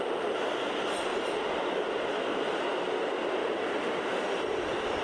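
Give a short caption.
New York City Subway R160 train accelerating out of an underground station.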